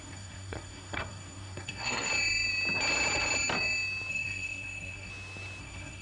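Hand-cranked magneto wall telephone's bell ringing in two short bursts as the crank is turned to call the operator, the ring dying away afterwards. A few soft knocks come before it.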